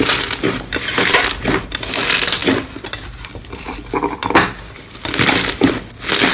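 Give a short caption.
Metallic foil on a slime mound crinkling and crackling as hands press, crumple and pull the slime apart, in dense runs of crisp crackles.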